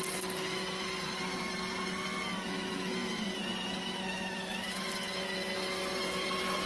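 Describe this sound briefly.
Robot vacuum running steadily as it cleans a shag carpet: a constant motor hum with a whine on top.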